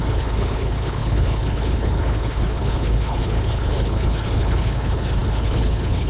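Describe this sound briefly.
1992 Toyota 4Runner engine idling steadily with the air conditioning switched on, its A/C system being charged with R-134a refrigerant from a can on the low-side line.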